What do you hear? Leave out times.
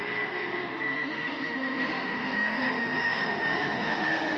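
Airbus A320-family twin-jet climbing out overhead after takeoff.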